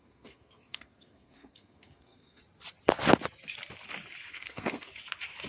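A caught fish flopping on a bare floor: a few faint clicks, then a sudden loud slap about two and a half seconds in, followed by a run of slaps and scuffs as it thrashes.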